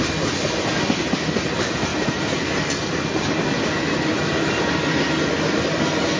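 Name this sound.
freight train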